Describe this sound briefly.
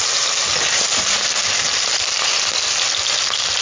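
Onion frying in hot oil in a pan, sizzling, with a few sharp knocks of a utensil against the pan.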